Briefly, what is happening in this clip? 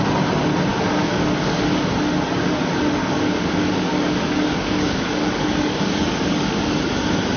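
Electric motors and a centrifugal blower of an EPS wall-panel production line running steadily: a continuous machine drone with a few constant low tones.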